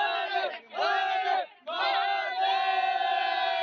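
A group of men chanting a devotional slogan together in three loud shouted phrases, the last one held for about two seconds.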